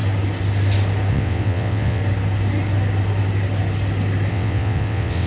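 A steady low hum at an even level throughout.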